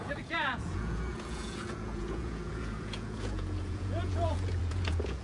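Boat engine put in gear and driven for a hard left turn: a steady low engine hum starts about half a second in and stops shortly before the end. Brief shouts are heard over it.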